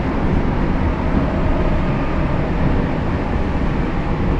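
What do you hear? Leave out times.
Tokyo Metro 7000 series commuter train with Mitsubishi IGBT VVVF traction equipment, heard from inside the passenger car while running between stations.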